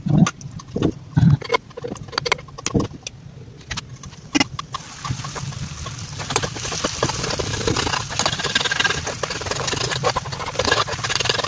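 A metal spoon clinking and scraping in a frying pan while stirring a bean and corn mixture, with a steady sizzle of the cooking mixture setting in about five seconds in, spoon taps continuing through it.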